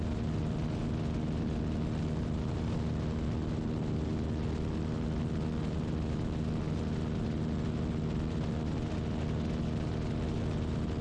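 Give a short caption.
Single-engine seaplane in level flight: the piston engine and propeller drone evenly on a few steady low tones, with wind rushing over the microphone mounted outside under the wing.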